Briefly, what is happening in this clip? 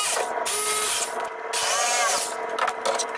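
DeWalt jigsaw cutting into a pine board.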